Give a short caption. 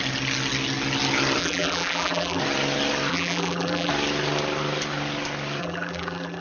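de Havilland Mosquito's twin Rolls-Royce Merlin V12 engines running at high power as it speeds along the runway past the camera.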